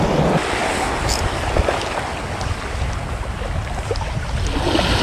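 Small waves lapping and washing at the water's edge, with wind rumbling on the microphone.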